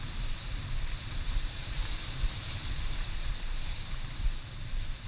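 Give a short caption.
Wind buffeting a helmet-mounted camera's microphone as a mountain bike runs fast down a dirt and gravel trail, with tyre noise and rattles over the bumps.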